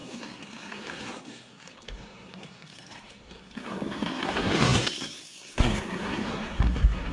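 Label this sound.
mountain bike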